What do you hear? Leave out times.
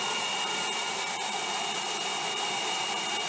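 The F-22 Raptor's twin Pratt & Whitney F119 turbofans idling on the ground: a steady jet rush with several high, steady turbine whines over it.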